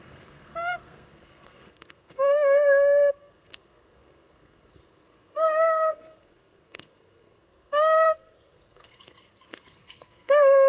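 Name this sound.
child's voice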